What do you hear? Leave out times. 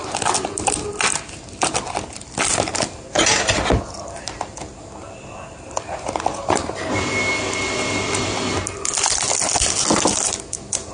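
Clear cellophane shrink-wrap being torn and crinkled off a small cardboard toy-car box.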